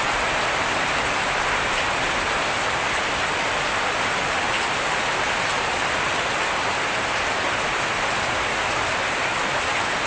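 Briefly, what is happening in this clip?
Steady rain falling on a grassy garden, leaves and puddles: an even, unbroken hiss.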